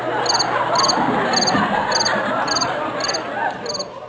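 A cricket chirping steadily, about two chirps a second, under a loud chorus of croaking frogs that sets in suddenly and slowly fades.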